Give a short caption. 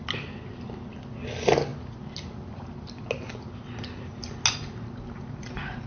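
A person slurping and chewing instant ramyeon noodles.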